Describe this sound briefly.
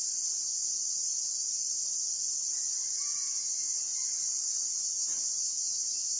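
Steady, high-pitched insect chorus, an even shrill buzz, with a few faint short calls now and then.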